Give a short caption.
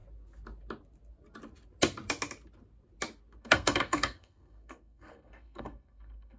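Irregular sharp clicks and knocks of the plastic door rings and clips of a Samsung washing machine door being worked apart with a screwdriver.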